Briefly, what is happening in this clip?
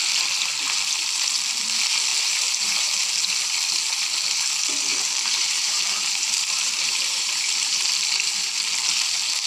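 Battered chicken pieces deep-frying in hot oil in a kadai on a low flame, a steady even sizzle with fine crackling.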